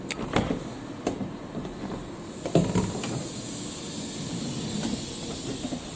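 Passenger train sounds: several sharp knocks and clunks in the first three seconds, the loudest a little under three seconds in, then a steady hiss lasting about four seconds.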